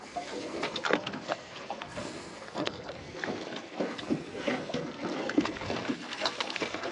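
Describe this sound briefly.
Irregular knocks, bumps and scrapes of a fish being handled on a small boat, over a steady noisy background of water and air around the boat.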